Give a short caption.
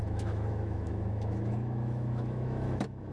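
Polaris Ranger XP1000 side-by-side's twin-cylinder engine running steadily under way, heard inside its closed cab.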